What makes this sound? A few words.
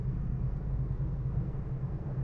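semi truck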